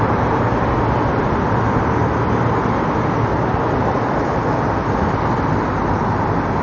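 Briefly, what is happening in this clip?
City street traffic ambience: a steady wash of passing cars with no single event standing out.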